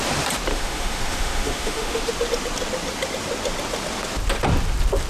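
Gear being handled at a car's open boot: rustling and a few knocks, with a louder thump about four and a half seconds in, over a steady rain-like hiss.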